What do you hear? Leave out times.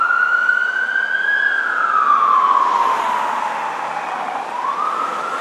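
Police car siren in wail mode on an emergency Code 3 response.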